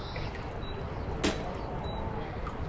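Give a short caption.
A man coughing after a swig from a bottle.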